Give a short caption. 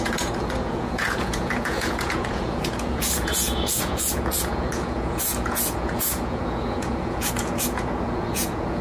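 Aerosol spray paint can being shaken, its mixing ball rattling in two quick runs.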